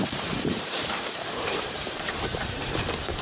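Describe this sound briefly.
Footsteps and rustling through tall grass, with scattered small clicks and knocks and no steady rhythm.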